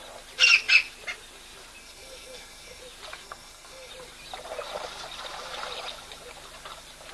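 Two short, sharp, high-pitched calls close together about half a second in, then softer scattered calls and rustling.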